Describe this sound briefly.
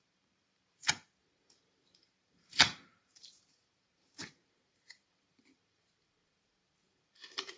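Clear plastic cup and bottle being handled while slime is pushed from one into the other: three sharp plastic clicks.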